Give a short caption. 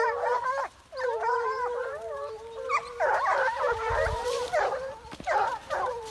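A pack of American foxhounds baying together in full cry, several long wavering voices overlapping.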